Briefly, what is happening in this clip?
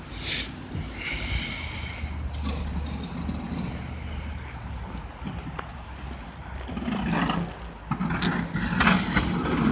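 Pickup truck with a front snowplow blade running and pushing snow, with a steady low rumble throughout.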